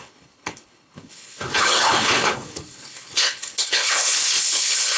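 A few sharp knocks and a metal spatula scraping through diced sweet potatoes in a cast iron skillet, then a steady sizzle of the potatoes frying from about four seconds in.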